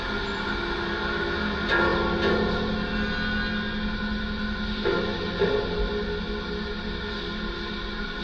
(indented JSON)
{
  "title": "Akropolis, Karaliaus Mindaugo pr., Kaunas, Lithuania - AKROPOLIS parking lot drone",
  "date": "2019-12-19 19:00:00",
  "description": "Dual contact microphone recording of a metal railing inside a large multi-storey parking lot of AKROPOLIS supermarket. Persistent traffic hum resonates through the railing, cars are going over bumps, and other sounds.",
  "latitude": "54.89",
  "longitude": "23.92",
  "altitude": "28",
  "timezone": "Europe/Vilnius"
}